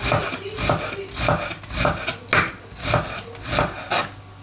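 Chef's knife dicing a red onion on a wooden cutting board: about eight even knife chops, a little under two a second, stopping shortly before the end.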